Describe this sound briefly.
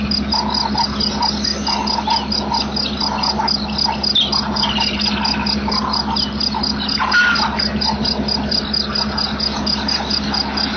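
Outdoor natural ambience: a steady, rapidly pulsing insect trill.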